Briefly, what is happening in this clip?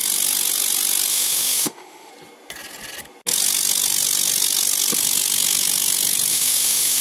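Handheld semiconductor pulse laser welder firing on 2 mm stainless steel.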